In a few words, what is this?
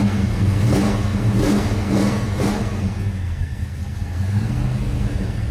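car engine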